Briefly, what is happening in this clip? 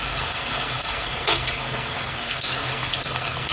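Bottle-gourd kofta balls deep-frying in hot oil in a kadai: a steady sizzle with scattered sharp clicks, as more balls go into the oil one by one.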